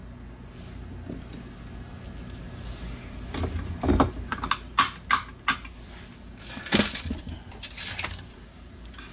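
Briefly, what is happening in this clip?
Small plastic clicks, snaps and taps as a Logitech G Pro Wireless mouse's scroll-wheel assembly is pried apart and its parts are set down, coming in irregular clusters, over a faint low hum.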